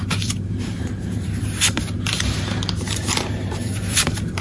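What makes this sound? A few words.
trading cards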